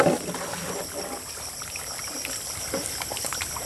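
Tilapia feeding at the surface of a pond: small splashes and a trickling of water, with a short louder splash right at the start.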